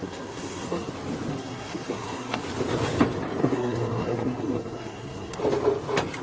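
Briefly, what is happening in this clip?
Open safari vehicle driving slowly off-road through thicket: the engine runs steadily underneath while branches and brush knock, crack and scrape against the body, with bumps and rattles coming in irregular clusters.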